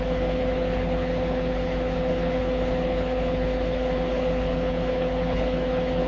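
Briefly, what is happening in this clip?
Harbor Breeze Builders Best 52-inch ceiling fan running steadily, its motor hum mixed with the steady drone of a space heater.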